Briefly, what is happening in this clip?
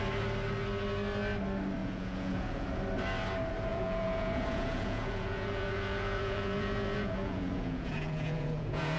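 Spec Miata race car's four-cylinder engine running hard and steady.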